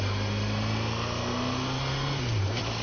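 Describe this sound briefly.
Honda CB1000R's inline-four engine pulling under acceleration, its note rising slowly.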